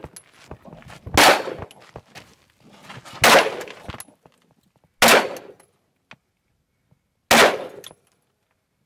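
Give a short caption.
FK BRNO PSD pistol firing 7.5 FK rounds.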